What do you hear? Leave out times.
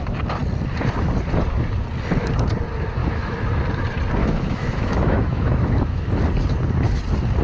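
Wind rushing hard over an action camera's microphone on a mountain bike descending a dirt trail, with tyres crunching on gravel and frequent short knocks and rattles from the Mondraker Dusk RR bike over the rough ground.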